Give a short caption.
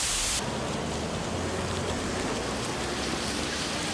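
Water pouring down long stepped cascades into a river, a dense steady rushing hiss.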